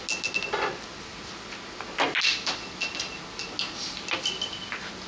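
Billiard balls clicking against each other and the cushions during keglebillard play: a series of sharp clicks, several with a short ring, the loudest about two seconds in.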